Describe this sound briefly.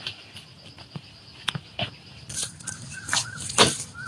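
Wet mud being scooped up by hand and packed onto a wall: irregular soft squelches and sharp slaps.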